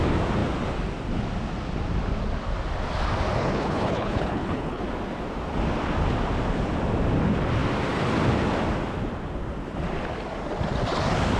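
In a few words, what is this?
surf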